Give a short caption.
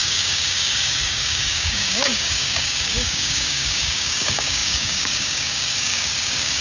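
Thin-sliced meat and enoki mushrooms sizzling steadily on a hot round grill pan on a portable stove. A few sharp clicks cut through.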